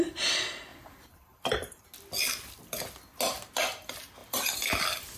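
A few separate clinks and knocks of kitchen ware: a spoon working in a glass mixing bowl of rice stuffing.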